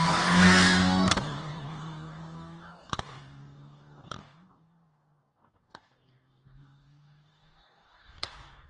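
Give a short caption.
Mitsubishi Lancer Evolution X rally car passing at speed, its turbocharged four-cylinder revving up and down through gear changes.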